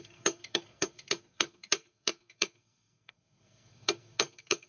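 Wooden end of a hammer handle tapping on a piston crown, driving the piston and its rings through a ring compressor into the cylinder bore of a Ford Focus 2.0L SOHC engine. Quick, even taps about three a second, a pause of about a second and a half midway, then four more taps near the end.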